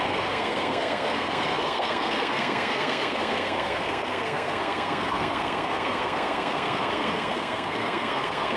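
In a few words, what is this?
river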